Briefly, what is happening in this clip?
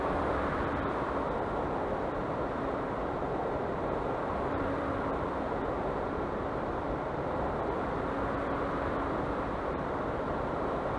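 Onboard sound of an RC flying wing in flight: a steady rush of airflow over the camera, with the drone of its electric motor and propeller. The motor's faint steady tone fades in and out several times.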